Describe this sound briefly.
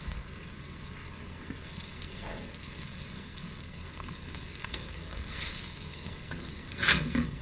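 Grilled cheese sandwich sizzling steadily as it fries in a nonstick skillet.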